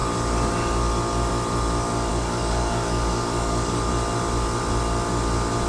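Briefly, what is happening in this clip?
Steady low electrical hum with a faint buzz.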